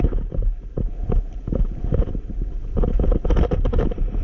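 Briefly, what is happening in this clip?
Low rumble with frequent jolts and rattles from an e-bike being ridden over a rough dirt and rock track, with wind on the microphone.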